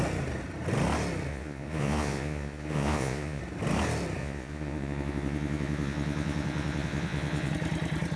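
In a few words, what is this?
motorcycle engine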